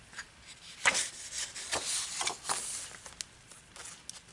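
Sheets of a patterned paper pad rustling and sliding against each other as they are leafed through, with a couple of crisp ticks of paper edges.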